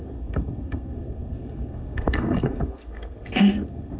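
Clear plastic window sheet of a doll box being handled: a few light crackles and taps, with the loudest clack about two seconds in and another short crackle near the end.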